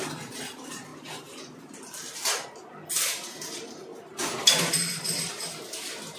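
Low hum under scattered light clinks, knocks and rustles of things being handled in a small room, with the clearest knocks about two and a half and four and a half seconds in.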